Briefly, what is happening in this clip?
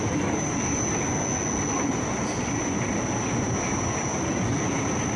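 Potato brush washing-and-drying machine running, with a steady high whine over its rumble.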